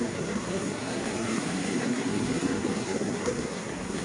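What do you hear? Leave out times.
Diesel-hauled express passenger train rolling slowly along the platform, giving a steady low drone. The drone slowly fades as the train pulls away.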